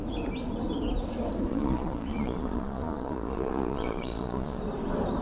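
Wild birds chirping with short, high calls scattered through, over a steady low background rumble of outdoor noise.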